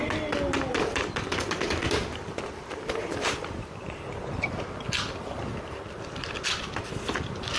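Toys being handled and swapped on a bed: a quick run of sharp clicks for about two seconds, then a few scattered clicks and taps.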